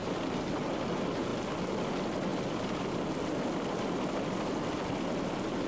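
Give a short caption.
Steady rushing noise of storm wind and rain.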